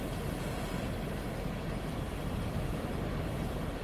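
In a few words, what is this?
belt conveyor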